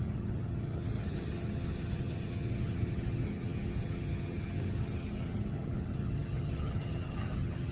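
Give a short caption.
Heavy land-clearing machinery running steadily.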